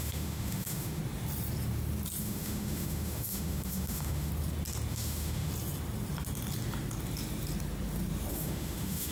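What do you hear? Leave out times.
Cardboard jigsaw puzzle pieces being slid across a hard floor and pressed together.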